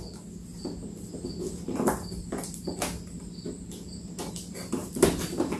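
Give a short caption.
Packing tape on a cardboard box being slit open with a pointed tool.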